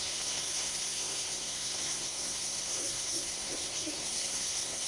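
Ivy gourd and tomato sizzling in oil in a cast-iron skillet as they are turned with a wooden spatula: a steady high hiss.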